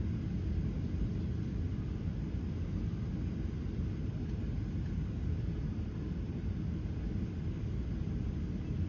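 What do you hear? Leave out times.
Steady low rumble of engine and airflow noise inside the cabin of a Boeing 737-700 with CFM56-7B turbofans, heard from a window seat over the wing during the approach.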